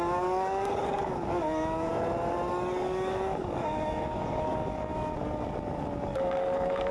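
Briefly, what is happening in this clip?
Kawasaki Z800's inline-four engine pulling away and accelerating through the gears.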